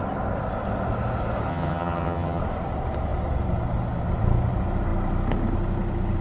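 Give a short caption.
Road traffic at a standstill and pulling away: car engines running with a steady low rumble.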